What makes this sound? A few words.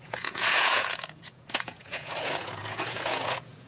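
candy box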